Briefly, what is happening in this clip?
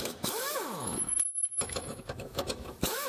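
Pneumatic impact wrench run in several short bursts to spin out already-loosened subframe plate bolts, among clinks and knocks of metal tools and bolts.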